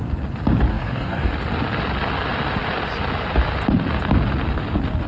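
Aerial fireworks bursting: three sharp bangs, about a second in and two close together near four seconds, over a steady hiss.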